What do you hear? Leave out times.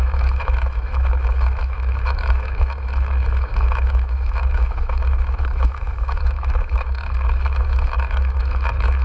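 Riding noise from a mountain bike on a dirt trail, picked up by a GoPro action camera's microphone: a steady heavy low rumble of wind and tyres on dirt, with the bike rattling over the ground.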